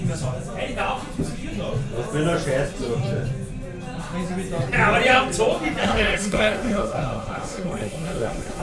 Linz, Österreich - podium bar
podium bar, linz